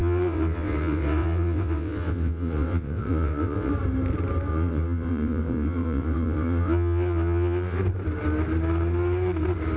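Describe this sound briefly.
Peugeot 106's 1000cc Honda engine heard onboard, revving up hard and dropping back again and again as the car accelerates and lifts between tight turns, over a steady low drone.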